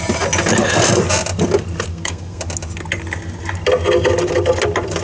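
Scattered light metallic clicks and knocks as a new engine coolant temperature sensor, held in a socket on a short extension, is worked by hand onto its threads in the engine. A steady low hum runs underneath.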